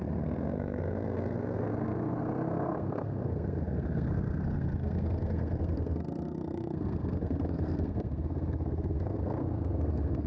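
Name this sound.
motorcycle engine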